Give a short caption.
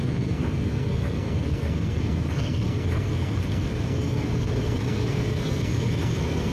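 Steady low outdoor rumble, with no clear rhythm or tone and a few faint ticks over it.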